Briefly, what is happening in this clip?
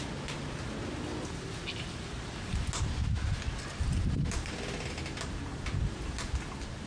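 Stainless-steel potato ricer clicking and clinking against a metal bowl as it is handled, with sharp metallic taps scattered throughout.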